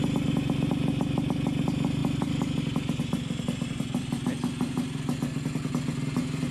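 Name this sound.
motorcycle exhaust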